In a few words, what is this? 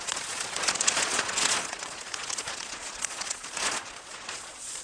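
plastic sheet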